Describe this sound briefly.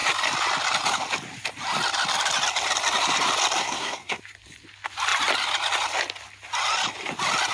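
Battery-powered toy remote-control monster truck driving over dirt: its electric motor and gears whir in bursts with short pauses, and the tyres crunch over soil and pebbles.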